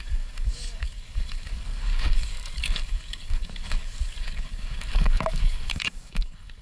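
Mountain bike rolling down a rough, snowy and icy dirt trail: a constant low rumble from the tyres and riding, with a few sharp knocks and clacks from bumps about five seconds in.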